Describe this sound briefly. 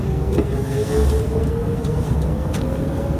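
Car running on the road, heard from inside the cabin.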